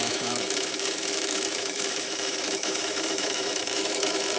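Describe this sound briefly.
Reefbot automated aquarium water tester's internal motor running steadily during an alkalinity test: a constant mechanical hum with a fine, rapid ticking.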